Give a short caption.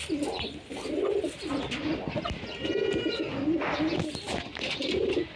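Lakha pigeons giving repeated low rolling coos, the courtship cooing of a displaying male to his hen.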